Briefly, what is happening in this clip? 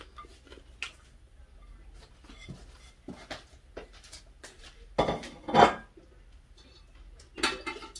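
Dishes and cutlery clinking and knocking as they are handled, in scattered short clinks.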